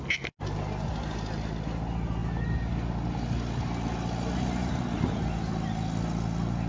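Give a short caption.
A vehicle engine idling steadily, with voices in the background.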